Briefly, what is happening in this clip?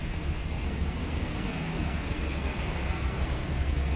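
Electric motor and propeller of a radio-controlled Cessna 182 model plane whining faintly in flight, over a steady low rumble.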